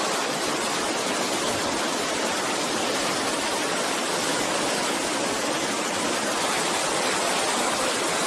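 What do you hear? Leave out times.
Stream water rushing and cascading over rocks: a steady, unbroken rushing noise.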